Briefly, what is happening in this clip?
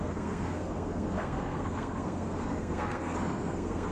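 Wind rushing over the microphone and the running noise of a TVS Ntorq 125 scooter under way.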